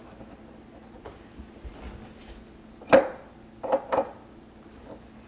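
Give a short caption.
Scattered knocks and light rubbing as a metal sink basket strainer is set into the drain hole and pressed down on its bead of silicone.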